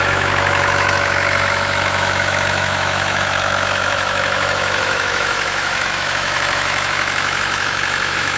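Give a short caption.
1981 Volkswagen Rabbit's four-cylinder diesel engine idling steadily.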